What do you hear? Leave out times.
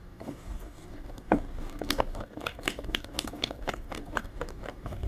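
Silicone spatula stirring thick batter with melted butter in a stainless steel bowl: wet squishing with quick, irregular clicks and scrapes against the metal.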